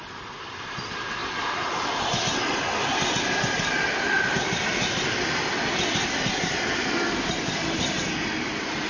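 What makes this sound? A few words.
electric train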